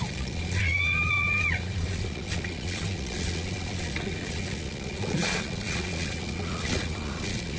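A high, held call lasting about a second near the start, then light clicks and a sharper knock about five and a half seconds in as a round mesh prawn trap is handled and baited.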